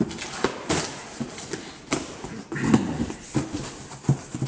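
Scissors cutting through the tape and plastic wrap on a cardboard box, then the cardboard flaps being ripped and pulled open: a run of irregular scrapes, rips and crinkles.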